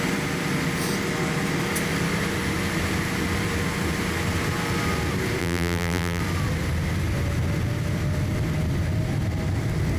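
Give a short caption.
Cabin noise inside a Boeing 787 on the ground: a steady engine and airflow hum.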